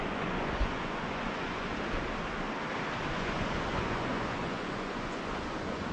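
Steady rush of sea surf on the shore, mixed with wind, with a soft low bump about half a second in.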